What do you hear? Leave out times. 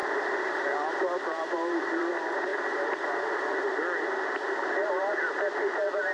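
Single-sideband voice signals on the 20-metre band from an Icom IC-705 transceiver's speaker, thin and cut off above about 2 kHz, with several voices overlapping.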